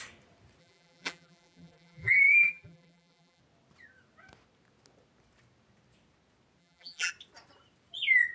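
African grey parrots whistling: one short, loud whistle about two and a half seconds in that rises slightly, and another near the end that slides down in pitch. A few sharp clicks fall between them.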